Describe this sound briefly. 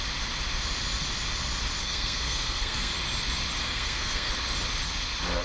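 Racing kart running at speed: a steady, loud mix of engine noise and wind rush on the onboard microphone.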